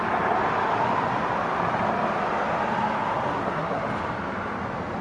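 Steady rush of street traffic below, cars passing on a city road.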